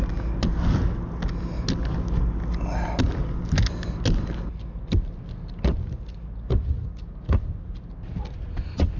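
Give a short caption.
Pole-mounted hand roller pushed back and forth over new rubber RV roof membrane to press it into the adhesive.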